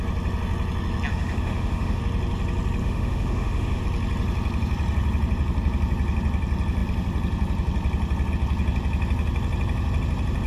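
Small wooden boat's engine running steadily under way, a low, fast pulsing hum, with water rushing along the hull.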